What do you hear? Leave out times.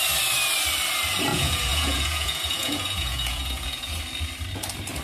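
Angle grinder's motor coasting down after being switched off.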